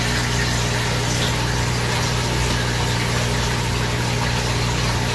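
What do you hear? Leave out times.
Aquarium filtration running: a steady low hum with water trickling and bubbling, unchanging throughout.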